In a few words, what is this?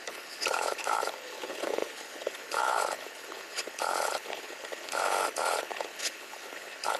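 sewing machine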